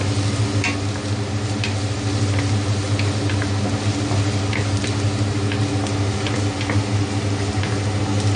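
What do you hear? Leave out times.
Minced garlic sizzling in oil in a nonstick wok while it is stirred, with scattered scrapes and taps of the utensil against the pan.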